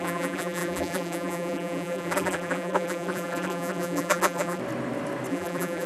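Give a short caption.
Hand socket ratchet clicking in quick runs of light ticks while 10 mm bolts are turned loose.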